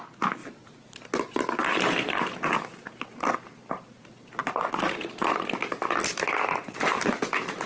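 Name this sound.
plastic balls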